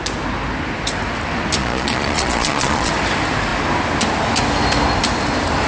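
Small boots stepping and splashing in a shallow rainwater puddle: irregular, short, sharp splashes and drips over a steady low background rumble.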